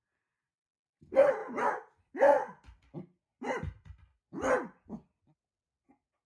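A beagle barking at a shadow: about five barks roughly a second apart, starting about a second in, some trailed by a short softer huff.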